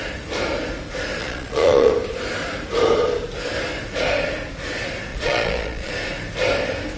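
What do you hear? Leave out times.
A man breathing hard and rhythmically from exertion during bodyweight squats.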